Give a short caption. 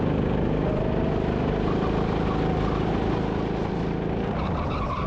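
Onboard sound of a go-kart lapping a tight track: the motor runs steadily, its pitch rising and falling with speed through the corners.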